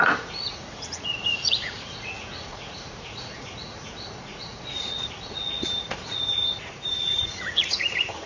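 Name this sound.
kitchen utensils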